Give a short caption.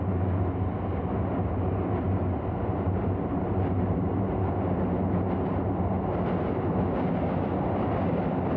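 JR Kyushu KiHa 220 diesel railcars running past: a diesel engine drone with the wheels rumbling on the rails.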